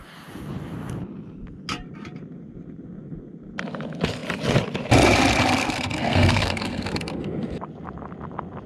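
Hands at work on camp cooking with a backpacking gas stove: a few sharp metal clicks while the stove is handled, then a plastic food packet torn open and crinkled, followed by louder clattering and rustling.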